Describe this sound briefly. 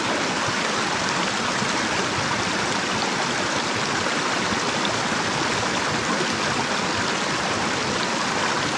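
Small shallow stream running over a little cascade: a steady rush of flowing water.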